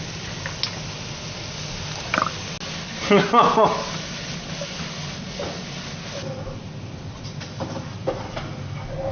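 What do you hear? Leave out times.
Kitchen clatter.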